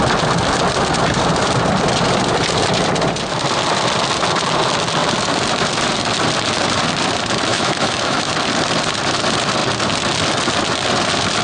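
Heavy rain mixed with hail drumming on a car's roof and windscreen, heard from inside the car: a loud, dense, continuous patter of impacts that eases briefly about three and a half seconds in.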